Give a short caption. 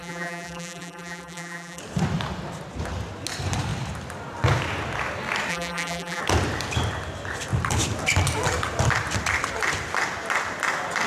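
Table tennis ball clicking off bats and the table in rallies.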